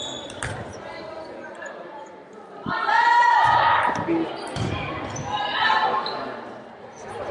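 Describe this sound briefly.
A volleyball thudding off hands and the hard gym floor.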